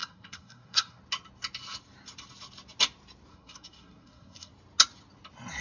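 A handful of sharp, separate metallic clicks as sheet-metal clip nuts are pushed and snapped onto the edges of holes in a Jeep Renegade's front subframe, then a rustling scrape near the end.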